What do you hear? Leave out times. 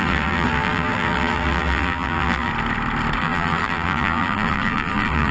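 Motorcycle engine running at steady cruising speed with wind rush, heard from the riding bike itself.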